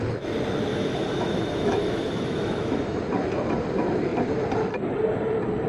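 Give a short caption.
Four-jaw lathe chuck being tightened with a T-handle chuck key to clamp a workpiece.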